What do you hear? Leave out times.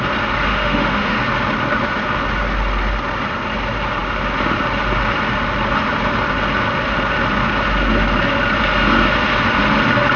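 Steady rush of wind over a camera mounted on a hang glider in flight, with a low rumble and a couple of brief knocks.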